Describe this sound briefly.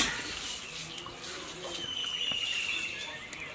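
Wet slurping, sucking and chewing as peeled orange segments are eaten straight off plates without hands.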